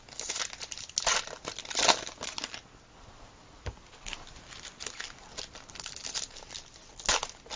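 Foil wrappers of trading-card packs crinkling and tearing as they are ripped open by hand, with louder rips about a second and a half and one and a half seconds in, and twice more near the end.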